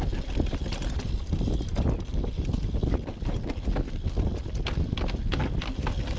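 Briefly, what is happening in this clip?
YT Capra AL2 mountain bike riding fast down a dirt trail: tyres rolling over the dirt with the chain and frame clattering over bumps in quick irregular clicks and knocks, under a heavy rumble of wind on the camera microphone.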